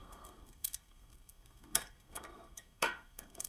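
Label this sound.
ratchet wrench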